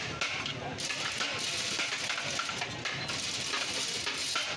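Irregular sharp clinks and knocks of serving biryani: a plate scooping and scraping rice out of a large metal cooking pot, over a steady background hubbub.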